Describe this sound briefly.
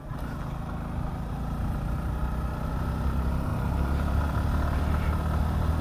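Motorcycle riding on a highway, engine and road rumble steady throughout.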